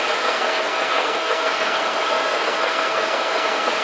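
Fire engine standing with its engine running: a constant, even machine noise with a steady whine over it.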